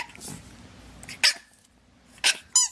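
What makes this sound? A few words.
pet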